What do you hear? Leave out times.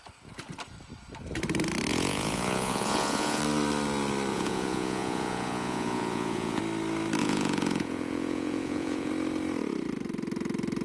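Small step-through motorbike engine being started.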